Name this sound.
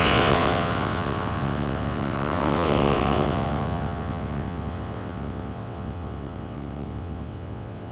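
truck engine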